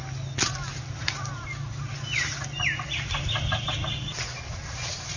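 Birds calling faintly: two short falling calls about two seconds in, then a quick chattering run, over a low steady hum.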